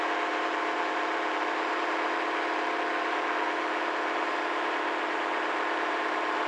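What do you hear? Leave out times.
Paramotor engine and propeller droning at a steady throttle in flight, an even pitch that does not change.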